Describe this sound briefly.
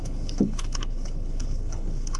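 Car interior noise while the car is being manoeuvred into a parking spot: a steady low engine hum with a few faint clicks and rattles.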